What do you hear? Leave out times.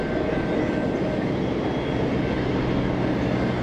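Double-stack intermodal freight train's container well cars rolling past close by: a steady, unbroken rumble of steel wheels on rail.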